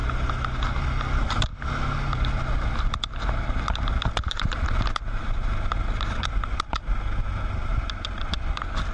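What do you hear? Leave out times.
Dirt bike engine running under way on a gravel road, its pitch rising and falling with the throttle, under a heavy low rumble and frequent sharp clicks and knocks from riding over the rough surface.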